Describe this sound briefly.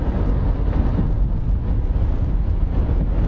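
Steady road and engine noise inside the cabin of a moving Mercedes car, a deep even rumble with no breaks.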